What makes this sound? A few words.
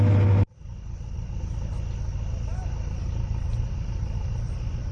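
backhoe loader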